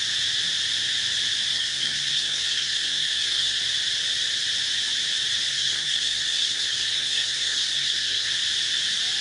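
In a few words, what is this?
insects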